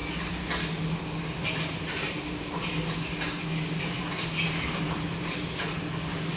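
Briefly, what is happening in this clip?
Busy food court kitchen: dishes, pots and utensils clinking and knocking at irregular moments over a steady low hum.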